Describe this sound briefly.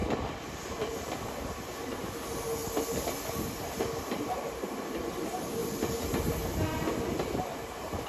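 Nankai 1000 series electric train pulling out and rolling past, its wheels clattering over the rail joints.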